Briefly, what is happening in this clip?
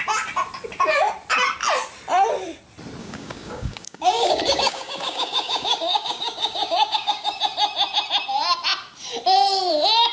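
Babies laughing hard, long runs of quick, breathy belly laughs and giggles, broken off by several sudden cuts.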